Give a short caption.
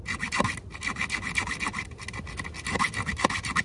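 Metal-cutting jigsaw blade in a Leatherman Surge multitool sawing through a wet, rusty iron nail.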